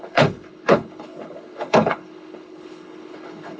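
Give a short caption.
Plastic ceiling air-conditioner vent grille and filter clicking and knocking as they are pried and tugged loose.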